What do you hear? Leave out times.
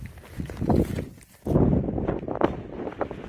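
Wind buffeting the microphone, a rough, uneven rush that surges and fades, stopping and starting abruptly several times.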